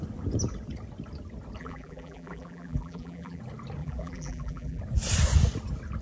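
Water lapping and trickling against the hull of a small boat as it turns in circles on a lake, over a faint steady low hum. A louder rush of noise comes about five seconds in.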